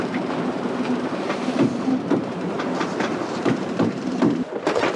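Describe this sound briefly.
Sailboat under way at sea: steady rushing of water and wind.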